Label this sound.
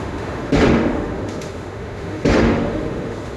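thump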